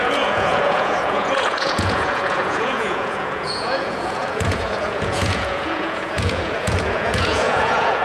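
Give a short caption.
Echoing gym-hall ambience: many overlapping player and spectator voices and a basketball bouncing on the hardwood court in short knocks.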